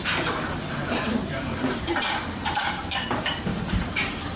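Kitchen clatter at a ramen counter: crockery bowls and utensils being handled, with repeated irregular clinks and knocks, some ringing briefly.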